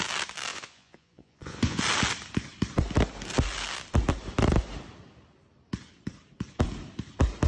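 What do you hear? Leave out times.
Fireworks going off.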